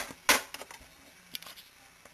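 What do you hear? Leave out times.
Hard plastic Littlest Pet Shop figurines knocking as they are moved by hand.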